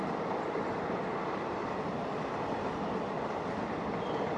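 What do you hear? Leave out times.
Express train with an electric locomotive and a long rake of passenger coaches passing close by at speed.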